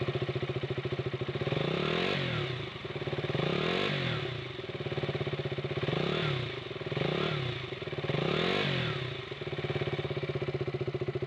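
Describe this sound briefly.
KTM Duke 200's single-cylinder four-stroke engine idling at the exhaust outlet, with about a dozen short throttle blips in clusters, each revving up and falling straight back to idle.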